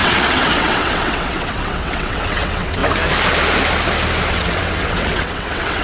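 Shallow sea water washing over a stony shore, with a steady low hum underneath.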